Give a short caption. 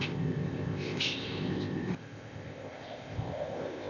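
A motor vehicle's engine running with a steady hum.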